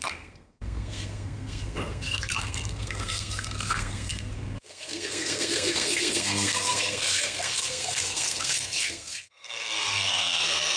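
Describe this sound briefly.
Toothbrush bristles scrubbing an antique metal powder box coated in tooth powder and detergent, in several bouts separated by short breaks.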